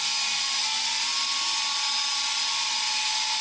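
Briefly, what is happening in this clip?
Electric motors and rotor blades of a T-34 RC helicopter in hover, a steady high whine whose pitch wavers up and down as the throttle is worked.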